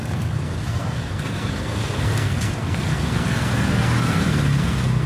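Street traffic with an engine running close by, a steady low hum that swells about three and a half to four and a half seconds in as a vehicle passes.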